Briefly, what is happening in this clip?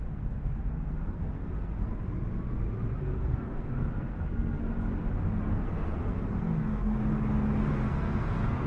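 Urban road traffic: a steady rumble of passing cars and buses, with engine hum that swells and fades a couple of times and a faint rising whine early on.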